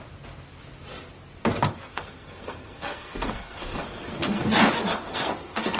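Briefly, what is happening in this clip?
Handling and movement sounds.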